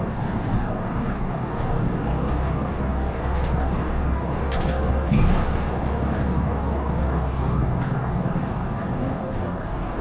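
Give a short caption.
Isuzu PKG-LR234N2 (Erga Mio) city bus running: steady diesel engine rumble and road noise.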